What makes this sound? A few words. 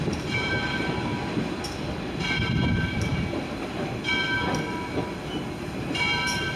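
locomotive bell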